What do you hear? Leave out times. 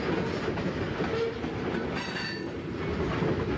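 Freight train of chemical tank cars rolling past: steady sound of steel wheels running over the rails.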